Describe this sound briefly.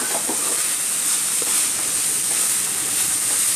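Onion-tomato masala sizzling in oil in a non-stick frying pan, stirred with a wooden spatula.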